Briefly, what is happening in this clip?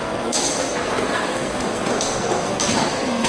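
Many voices in a large hall, a steady crowd murmur with calls and shouts, and short high squeaks breaking through several times.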